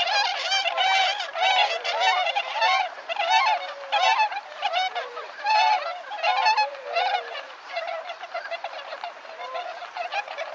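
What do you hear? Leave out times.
A flock of whooper swans calling, many overlapping honks. The calls come thick and fast.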